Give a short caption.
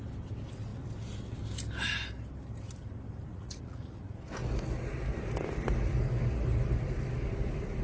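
Car cabin noise: a steady low hum with a few small clicks.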